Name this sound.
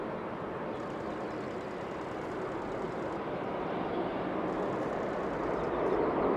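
jet airliner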